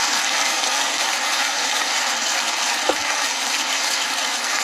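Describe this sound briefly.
Steady, sustained audience applause, a dense even crackle of many hands clapping with no break.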